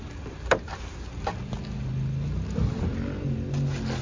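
Two knocks as a folding table and gear are slid into the cargo area of a car, then the steady low hum of a vehicle engine running.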